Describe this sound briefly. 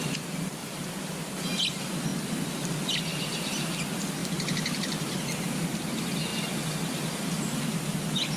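Steady rain falling on leaves, with songbirds chirping over it.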